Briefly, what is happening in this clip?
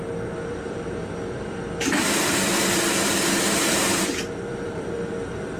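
Steady running hum of an M7 railcar heard from inside its small restroom.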